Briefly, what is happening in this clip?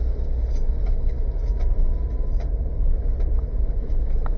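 Inside a Daihatsu car's cabin.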